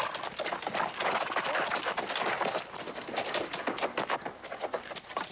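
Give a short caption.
Horse hoofbeats: a dense, fast run of strikes.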